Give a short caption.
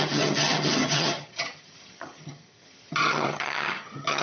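Japanese pull saw (Gyokucho RazorSaw) ripping down a tenon cheek in a block of Sipo (African mahogany), rapid rhythmic saw strokes in several runs with short pauses between.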